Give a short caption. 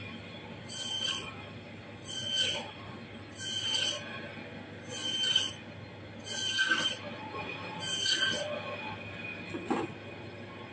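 Meat band saw cutting through a block of frozen fish.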